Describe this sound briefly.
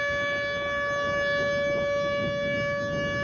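Federal Signal Model 2 outdoor warning siren sounding its test, a loud steady tone held at a constant pitch.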